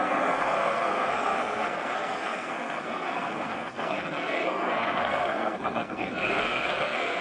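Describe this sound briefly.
Gas-fired soldering iron's burner running with a steady hiss while a corner seam of zinc flashing is soldered, its tone shifting a few times.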